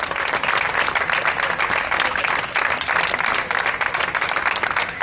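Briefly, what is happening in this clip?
Audience applauding.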